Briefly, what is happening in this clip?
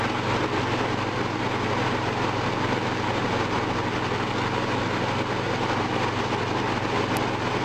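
Super Grand rice thresher running steadily while threshing rice, its engine and spinning threshing drum making a loud, constant drone with a low hum.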